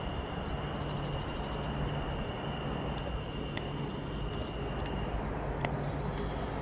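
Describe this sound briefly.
Electric multiple-unit passenger train at a station platform.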